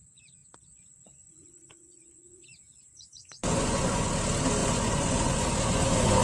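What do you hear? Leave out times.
Birds chirping a few times over a thin, steady high tone.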